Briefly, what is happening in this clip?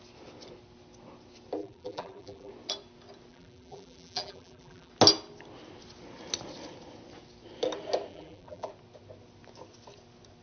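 Scattered light metal clinks and taps of hand tools working on a tractor's shift rail and its key inside the transmission case.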